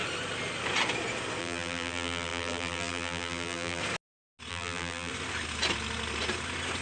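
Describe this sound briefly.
Backhoe loader's diesel engine running steadily.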